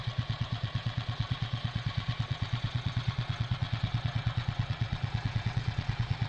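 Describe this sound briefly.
Freshly rebuilt Royal Enfield Bullet 500 single-cylinder four-stroke engine idling through its chrome exhaust, an even, steady beat of exhaust pulses.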